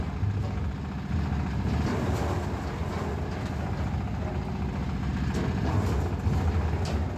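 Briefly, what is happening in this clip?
A 13 hp diesel engine running steadily as it drives an oil palm fruit stripping (brondol) machine, with irregular clattering knocks over the engine drone.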